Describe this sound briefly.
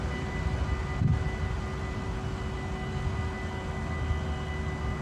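Yellow NS double-deck electric passenger train passing over a level crossing.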